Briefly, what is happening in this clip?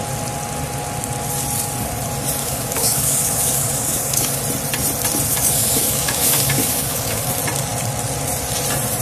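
Noodles sizzling as they are stir-fried in a hot metal pan, the spatula scraping and clicking against the pan as they are tossed. A steady low hum runs underneath.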